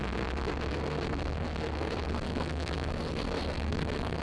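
Syma toy quadcopter's motors and propellers buzzing steadily and very loud, picked up by the drone's own onboard camera microphone as it lifts off the grass.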